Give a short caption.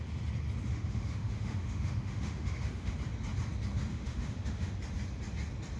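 Freight cars of a Canadian Pacific mixed freight train rolling past close by: a steady low rumble of steel wheels on rail, with faint clicking.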